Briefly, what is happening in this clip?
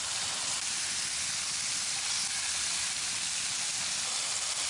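Marinated snakehead murrel fish slices frying in sesame oil on a wide flat pan: a steady, loud sizzle, with light scrapes of the utensils as pieces are turned.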